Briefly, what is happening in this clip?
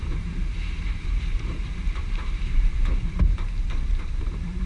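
Vehicle driving slowly on a wet road, a low steady rumble with wind buffeting the exterior camera's microphone.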